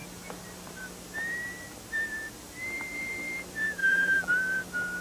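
A person whistling a short tune of about a dozen clear, held notes, with a long high note in the middle and the phrase stepping lower near the end; the whistling stops a little past halfway.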